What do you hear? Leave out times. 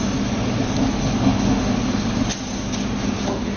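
Steady running noise of workshop packaging machinery, with a few sharp clicks and knocks.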